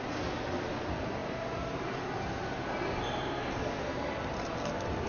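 Steady background hum of a busy shop counter, with faint, indistinct voices far off and a few faint clicks near the end.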